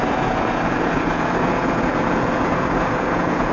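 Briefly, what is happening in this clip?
Race car engine heard from inside the stripped, roll-caged cabin, running hard on track. Its pitch climbs slowly through the revs.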